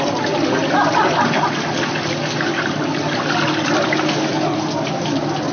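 Running water splashing over hands and a flying fish as it is rinsed and cleaned on a wet cutting board.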